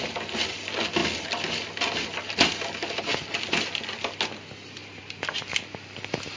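Hands tossing and mixing damp dried anchovies in a plastic colander: a continuous, irregular patter of small rustles and clicks.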